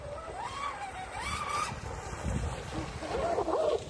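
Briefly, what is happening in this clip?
Electric RC catamaran's brushless motor (stock SSS 3674, 2075 kV, on a 6S lipo) whining as the boat runs at speed.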